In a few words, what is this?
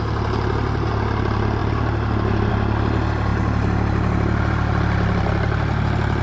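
tractor engine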